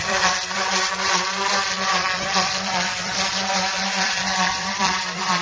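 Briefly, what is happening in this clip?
Goosky S2 micro RC helicopter's electric motor and rotors, a steady buzzing whine whose pitch wavers up and down as it is flown through manoeuvres close to the ground.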